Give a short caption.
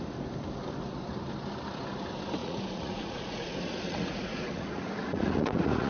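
Steady road and engine noise of a car driving slowly, heard from inside the cabin.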